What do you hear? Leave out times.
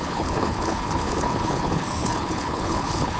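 Wind and road noise of a road bike ridden at speed in a team time trial, with wind on the microphone, a faint steady high tone and a few sharp knocks.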